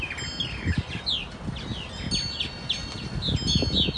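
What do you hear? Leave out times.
A colony of purple martins chirping and chattering without pause, a dense stream of quick falling chirps, with gusts of wind rumbling on the microphone.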